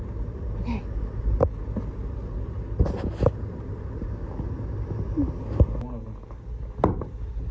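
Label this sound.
splitting maul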